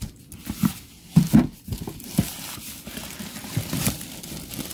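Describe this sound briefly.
Packaging crinkling and tearing as a boxed device is unwrapped and pulled out. It starts with a brief rustle.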